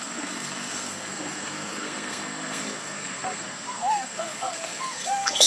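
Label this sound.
monkey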